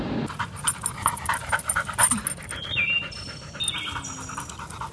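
Yellow Labrador retriever panting, with a few short high chirps about three to four seconds in.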